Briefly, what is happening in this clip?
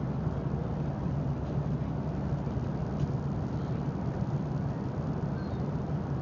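Steady airliner cabin drone of engines and rushing air, heavy in the low end and unchanging throughout.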